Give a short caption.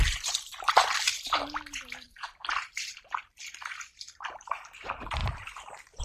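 Two people wading barefoot through shallow water: irregular splashing and sloshing as their feet step into and lift out of the water.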